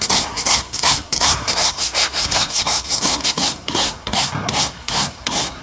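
Farrier's hoof rasp, on its smooth finishing side, filing a horse's hoof wall in quick, even strokes, roughly two or three a second. It is smoothing the outer edge of the hoof near the end of the trim.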